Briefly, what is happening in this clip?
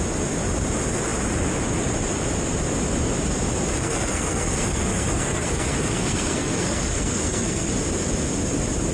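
Ocean surf breaking steadily on a sandy beach, with wind rumbling on the microphone.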